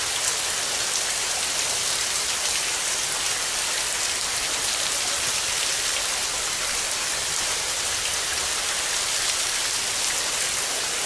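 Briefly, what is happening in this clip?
Steady rain falling: a dense, even hiss with many small drop ticks scattered through it.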